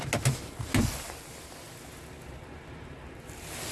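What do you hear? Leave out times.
Under-bunk fridge drawer in a truck cab being handled and pulled open: a few light clicks.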